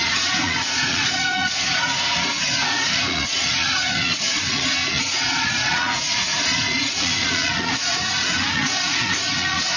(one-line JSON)
{"title": "Xianse Temple, Sanchong District - Traditional temple festivals", "date": "2008-06-14 15:40:00", "description": "Traditional temple festivals, Sony ECM-MS907, Sony Hi-MD MZ-RH1", "latitude": "25.05", "longitude": "121.48", "altitude": "6", "timezone": "Asia/Taipei"}